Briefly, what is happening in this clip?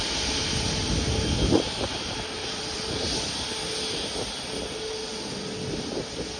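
Airbus A350-941's Rolls-Royce Trent XWB jet engines running steadily as the airliner moves past, a steady hum under a rushing noise.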